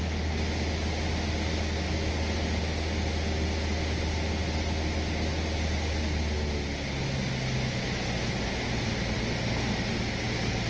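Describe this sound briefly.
Cessna 172's piston engine and propeller droning steadily, heard from inside the cabin.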